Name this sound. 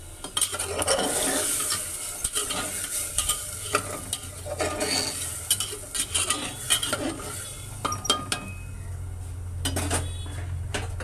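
ladle stirring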